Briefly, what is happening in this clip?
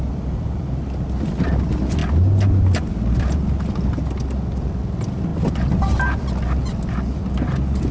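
A 5-ton truck's diesel engine running low and steady as the truck is manoeuvred round.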